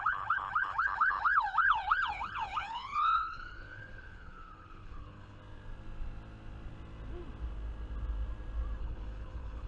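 Police car siren in a fast yelp, about four cycles a second, that slows into a wail about two seconds in, rises and falls once more and fades away. A low rumble takes over in the last few seconds.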